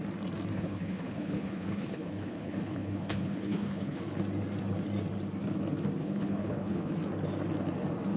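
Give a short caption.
On30 model freight train running along the track behind two model steam locomotives: a steady hum and rumble from the locomotives' motors and the wheels on the rails, with a few sharp clicks from the rail joints.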